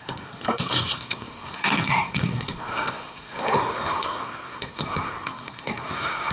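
Small metal clicks and scrapes as a lock washer is worked off a Sturmey-Archer three-speed hub axle with a screwdriver tip and fingers, with one louder, briefly ringing metal clink about one and a half seconds in.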